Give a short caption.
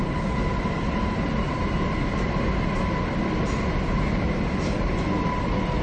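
CAF Boa metro train running through a tunnel, heard from inside the car: a steady rumble of wheels on the track with the electric traction motors' whine rising in pitch as the train gathers speed, holding steady.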